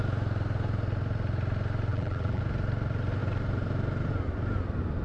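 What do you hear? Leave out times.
Motorcycle engine running steadily as it rides along, its note dropping briefly and recovering several times.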